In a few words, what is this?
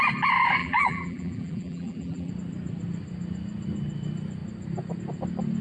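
rooster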